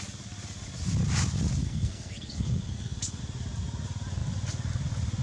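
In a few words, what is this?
engine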